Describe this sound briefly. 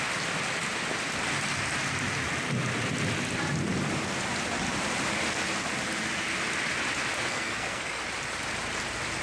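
Torrential rain pouring onto a flooded street, a steady hiss of falling and running water.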